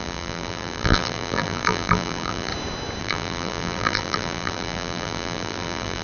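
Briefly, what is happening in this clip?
A few faint, short clicks and taps over near silence.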